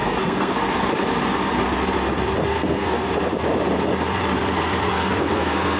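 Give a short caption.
Caterpillar 345C hydraulic excavator working hard under load as it drags a mired crawler dozer out of mud and water: a steady diesel engine and hydraulic whine with metallic clanking and squealing.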